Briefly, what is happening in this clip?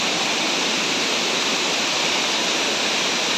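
Rushing water of a waterfall cascade: a loud, even, steady rush that does not change.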